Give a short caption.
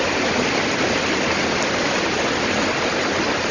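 Heavy rain pouring down on a city street: a dense, steady hiss of falling rain and splashing water, with a few faint ticks of nearby drops.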